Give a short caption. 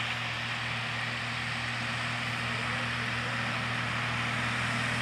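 Distant Cessna 170B light aircraft's six-cylinder engine running steadily at low power as the plane taxis on a grass strip, a low hum under an even hiss.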